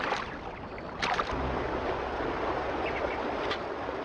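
Water splashing and sloshing as a crocodile moves its head in the river, with a sharper splash about a second in, then a steady even background noise.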